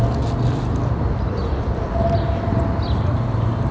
Extract 3: Pankow Church bells, trams, tyres on cobbles. The 5 Pankow Soundwalks project took place during spring 2019 and April 27 2020 was the first anniversary. In celebration I walked the same route starting at Pankow S&U Bahnhof at the same time. The coronavirus lockdown has made significant changes to the soundscape. Almost no planes are flying (this route is directly under the flight path into Tegel Airport), the traffic is reduced, although not by so much, and the children's playgrounds are closed. All important sounds in this area. The walk was recorded and there are six extracts on the aporee soundmap.